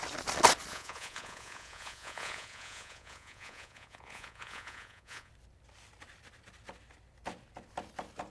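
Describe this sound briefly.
Paper towel rustling and crinkling as it is handled and used to wipe the plating solution off a freshly nickel-plated driver.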